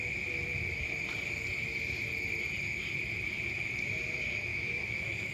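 Crickets chirring in a steady, unbroken night chorus, one high even trill.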